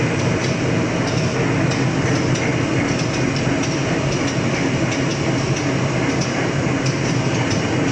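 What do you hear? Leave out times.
Two-colour napkin paper printing and folding machine running steadily: a continuous mechanical rattle of its rollers and drive, with many fine ticks and an even level throughout.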